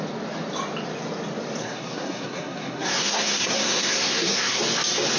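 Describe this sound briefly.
Washing up at a kitchen sink.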